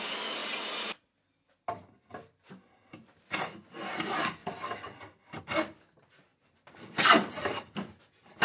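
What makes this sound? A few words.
table saw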